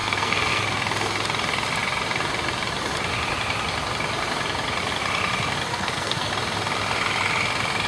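Diesel freight locomotives approaching at about 42 mph, giving a steady low engine drone.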